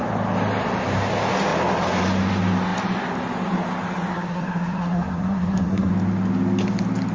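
Road traffic: a motor vehicle's engine running with a steady low hum.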